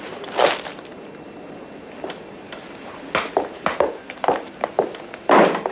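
Footsteps on a hard floor: a quick run of sharp steps past the middle, with a brief scuffing noise about half a second in and another near the end, over the steady hiss of an old film soundtrack.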